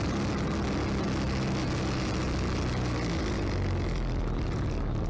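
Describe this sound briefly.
Ultralight trike engine and propeller running steadily, loud, with wind rushing over the wing-mounted microphone.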